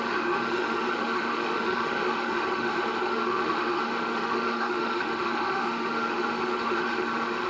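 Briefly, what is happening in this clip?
Abrasive grinding wheel grinding the hard-faced flights of an oil expeller worm, metal on stone, with the grinder running at a steady, even pitch and no breaks.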